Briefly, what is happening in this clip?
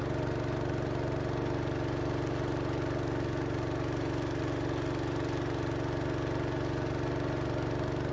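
Small wooden motorboat's engine running steadily at cruising speed, with the hiss of water and wind as the boat moves along the river.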